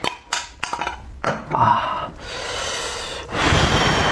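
A few sharp clicks and taps of a metal bowl against food and dish, then the wet tearing and squelching of a cooked, sauce-covered sheep's head being pulled apart by hand, louder near the end.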